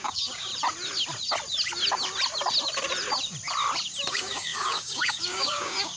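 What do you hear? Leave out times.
A flock of chickens clucking and chirping steadily as they feed.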